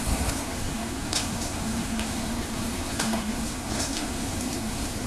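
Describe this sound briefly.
Sabudana vadas frying in hot oil in a pan.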